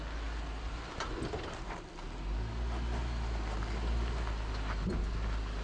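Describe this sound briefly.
A Jeep crawling over a rocky trail: the engine runs low, swelling and easing with the throttle, while the tyres crunch and knock over rock and gravel.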